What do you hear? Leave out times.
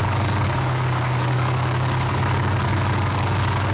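Carburetted V8 engine running steadily and loudly.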